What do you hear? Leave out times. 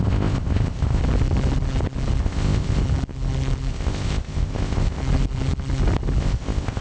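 Multirotor drone's motors and propellers humming steadily, picked up by the camera on board, with wind buffeting the microphone.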